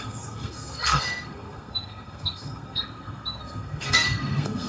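Cooking oil poured from a bottle into an empty wok, with a few knocks and clinks of the bottle and pan being handled. In the middle, four short high beeps come about two a second.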